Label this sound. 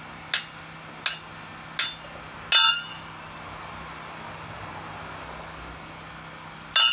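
hammer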